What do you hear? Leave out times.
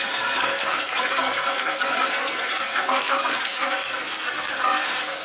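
Battered chicken pieces deep-frying in hot ghee in an aluminium pan.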